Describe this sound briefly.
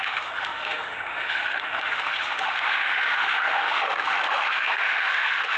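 Sea water splashing and sloshing against a small outrigger boat's hull and bamboo float, a continuous rushing that swells and eases with the waves.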